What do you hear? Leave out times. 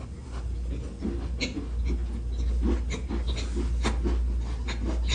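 Close-miked chewing of a crunchy chocolate chip cookie: many sharp, irregular crunches, with a low rumble underneath that comes and goes.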